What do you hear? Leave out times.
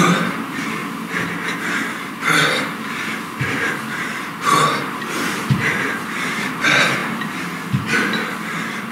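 A man breathing hard while doing kettlebell dead high pulls.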